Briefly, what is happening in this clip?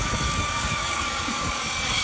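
Turbine-powered RC scale model helicopter (Airbus EC135) in flight: a steady, high turbine whine of several tones that slowly bend up and down, over the rotor's rumble.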